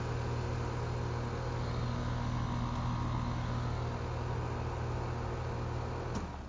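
Trane XE1000 Weathertron heat pump outdoor unit running in defrost with a steady compressor hum. About six and a half seconds in there is a click and the hum cuts off as the very brief defrost cycle ends.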